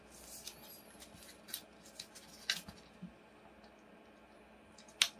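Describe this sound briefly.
A sheet of origami paper being folded by hand: soft rustles and paper crinkles.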